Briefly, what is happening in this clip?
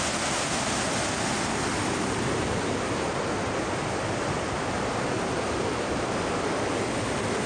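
Swollen river torrent in spate, after heavy rain, pouring out of a karst cave mouth as white water.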